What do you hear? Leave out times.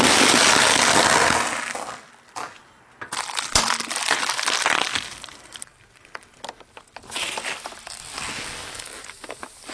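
A car tyre rolling over objects and crushing them.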